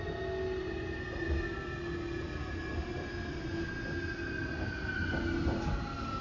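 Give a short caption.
Running sound inside a Sotetsu 20000 series electric train car with a Hitachi hybrid SiC VVVF inverter: a steady rumble of wheels on rails under a thin motor and gear whine that slowly falls in pitch as the train slows.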